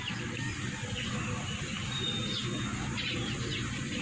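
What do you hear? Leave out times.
Birds chirping in short, scattered calls over a steady low background hum.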